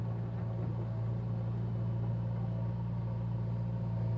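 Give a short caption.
JCB 3DX backhoe loader's 49 hp diesel engine running with a steady hum, growing gradually louder as the machine comes closer.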